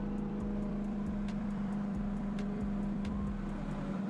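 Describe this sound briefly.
A motor engine running steadily at one constant pitch, loud.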